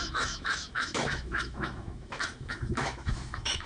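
A man laughing hard in a long run of short bursts, about three or four a second.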